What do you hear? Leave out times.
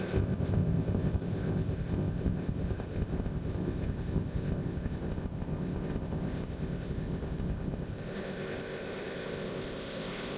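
Homemade quadcopter's electric motors and propellers buzzing in flight, picked up by the camera on board along with a hiss of propeller wash and wind.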